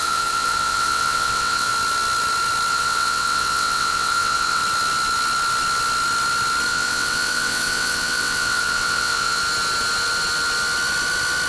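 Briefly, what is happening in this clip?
Small FPV quadcopter's brushless motors and propellers, a GEPRC Cinelog35 on 6S, whining at a steady cruise throttle over a constant loud hiss of rushing air.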